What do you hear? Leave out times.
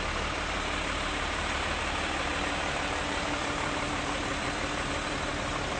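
Loud, steady engine noise with a low hum under a dense, even roar, without any rise or fall in pitch.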